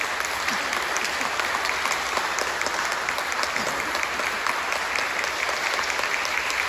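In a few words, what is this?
audience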